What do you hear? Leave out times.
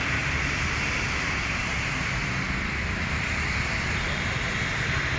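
Steady road traffic noise with a few short horn toots, mixed with the engines of a jet airliner on final approach.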